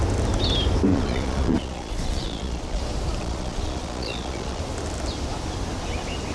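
Small birds chirping in the background, short falling chirps about once a second, over a low steady rumble. Two brief low thumps come about a second in.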